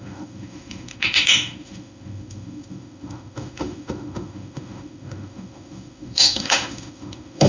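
A few sharp clicks in quick succession about a second in, and again near the end, over a faint steady low hum.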